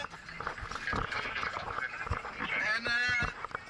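People's voices talking inside a moving fire engine's cab, with a loud raised voice about three seconds in.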